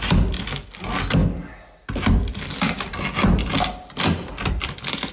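A steel shovel scraping and scooping broken concrete rubble, with chunks clattering in irregular strokes about once a second and a short lull about one and a half seconds in.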